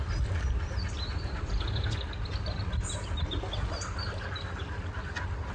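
A small songbird singing a quick run of high, rapidly repeated notes for a couple of seconds, over a low, uneven rumble.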